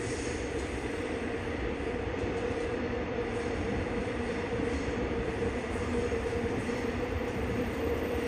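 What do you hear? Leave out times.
Seoul Metro Line 9 subway train running, heard from inside its rear trailer car, which has no traction motors: a steady rumble of the wheels on the rails with a steady hum, growing gradually louder.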